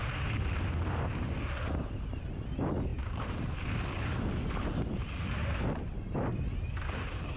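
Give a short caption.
Wind rushing over a point-of-view camera's microphone during a fast mountain-bike descent, with tyres rolling on a dirt trail and the bike rattling over rough ground.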